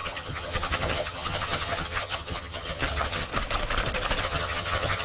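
Metal wire whisk beating eggs and sugar by hand in a glass bowl: a rapid, steady clatter of the wires against the glass.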